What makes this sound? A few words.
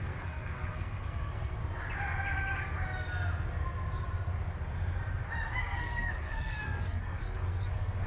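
rooster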